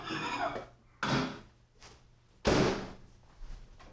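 Over-the-range microwave door being opened, then shut with a sharp thud about two and a half seconds in. A lighter knock comes a second or so after it opens.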